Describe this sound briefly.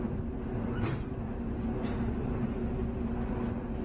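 The train's diesel engine runs steadily with a low hum, heard from inside the passenger car as the train pulls slowly away from a station.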